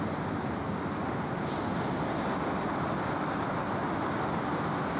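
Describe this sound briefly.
Steady rushing roar of the Severn Bore, a tidal bore breaking as it surges up the river, growing slightly louder, with some wind on the microphone.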